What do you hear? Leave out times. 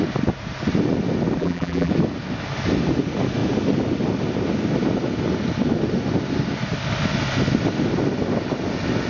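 Diesel engines of heavy-haul trucks running as a long multi-axle trailer convoy rolls slowly past.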